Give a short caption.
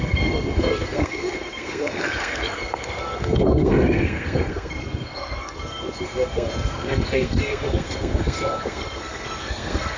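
Outdoor background of a waiting crowd talking at a distance, with wind on the microphone and the faint sound of a distant steam locomotive approaching slowly.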